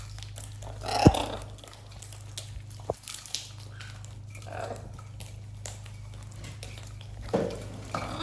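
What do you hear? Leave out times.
Macaws' beaks and claws clinking and scraping on a metal feeding tray.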